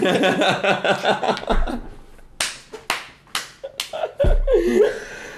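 Two men laughing hard, then about four sharp hand claps roughly half a second apart, followed by a short burst of laughing voice.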